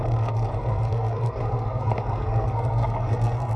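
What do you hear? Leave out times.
Steady rolling rumble and wind noise from a bicycle riding along a paved path, with tyre and road vibration carried up through the handlebar mount into the camera. It runs unbroken and loud, with a strong low hum under it.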